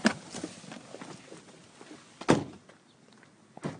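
A car door shut with a loud thump about two and a half seconds in, between rustling and handling noise, with a second, sharper knock near the end as the person walks off.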